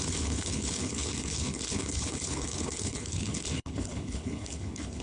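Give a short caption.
Sesame seeds being ground in a white ceramic mortar with a wooden pestle.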